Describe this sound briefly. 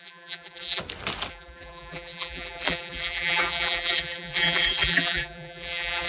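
Dry leaves, pine needles and twigs rustling and crackling as a hand pushes through forest floor litter.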